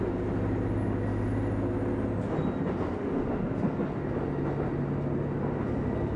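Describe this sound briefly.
Onboard sound of a JR KiHa 25 diesel railcar: its diesel engine running with a strong low hum that shifts in pitch in steps several times, mixed with the rumble of the train.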